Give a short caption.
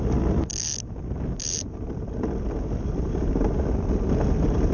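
Steady rushing rumble of an ice boat's runners gliding over lake ice, with wind on the microphone.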